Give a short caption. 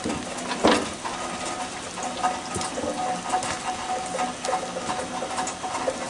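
Light, irregular pattering and ticking of wet snow falling outdoors.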